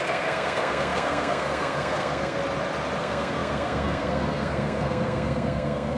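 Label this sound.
combine harvester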